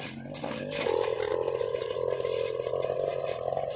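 Petrol brush cutter running as it cuts grass and weeds, with repeated swishing sweeps at first. About a second in it gives way to a steadier engine drone that rises slightly near the end.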